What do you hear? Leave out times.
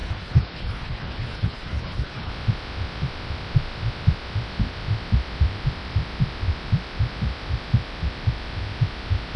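A woman's fast heartbeat, rapid low thumps repeating evenly over a steady hiss, heard through a Skype call. She was sick and had taken cough medicine.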